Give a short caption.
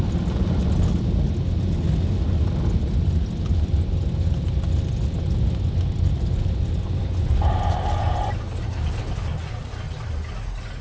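Cessna 172R's four-cylinder Lycoming piston engine and propeller running at low power while the aircraft taxis on grass, heard inside the cabin as a steady low rumble.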